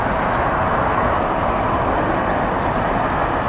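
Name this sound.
bird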